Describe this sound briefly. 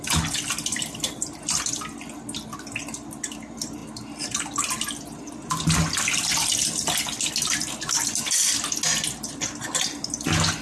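Water splashing and trickling in a kitchen sink in spells as a whole fish is gutted and rinsed by hand, with a few sharp knocks against the sink or basin.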